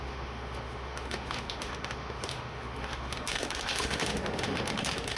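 Plastic retail bag holding a VGA cable crinkling and rustling as it is handled, in scattered light crackles that grow busier and louder about three and a half seconds in.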